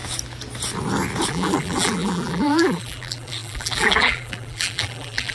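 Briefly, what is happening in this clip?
Young pet in a clear plastic cone collar growling and giving short whining cries that bend up and down in pitch while it squirms, with scattered clicks and knocks.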